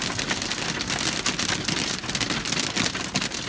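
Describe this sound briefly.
Hail hitting a Kia Sportage's roof and windshield, heard from inside the cabin.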